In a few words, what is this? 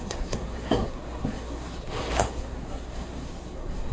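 fork on plate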